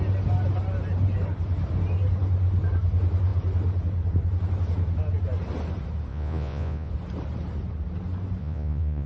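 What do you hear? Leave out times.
A small passenger boat's engine drones steadily underway, with water rushing along the hull and wind on the microphone.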